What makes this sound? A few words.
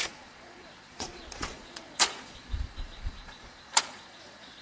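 knocking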